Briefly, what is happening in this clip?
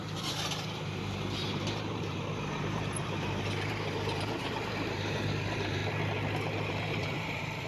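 Heavy diesel engine of construction machinery running steadily under load, its pitch shifting now and then, with occasional light clanks.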